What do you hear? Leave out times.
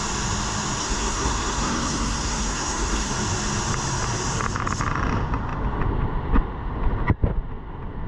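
Automotive paint spray gun hissing steadily with compressed air, over a low steady rumble.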